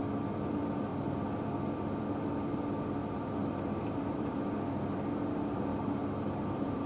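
Steady mechanical hum with several held tones over a constant hiss, unchanging throughout.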